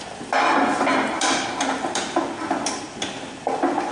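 A spoon knocking and scraping against a stainless steel saucepan while mashed potato and cream are stirred. There is a sharp knock about half a second in, then lighter irregular clicks.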